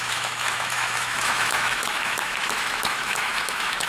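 Audience applauding: a steady patter of clapping, with a few louder single claps standing out from about halfway through.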